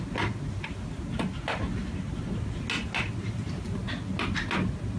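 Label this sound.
remote control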